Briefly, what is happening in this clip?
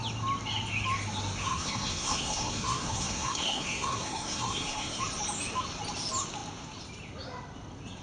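A mixed flock of birds calling and chirping, with many overlapping short calls.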